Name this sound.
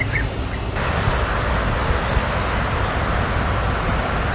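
cricket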